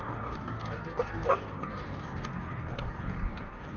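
A hound gives a short whine about one and a half seconds in, over outdoor background noise, with the light jingling of collar tags and faint voices.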